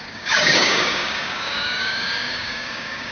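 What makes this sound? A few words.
RC car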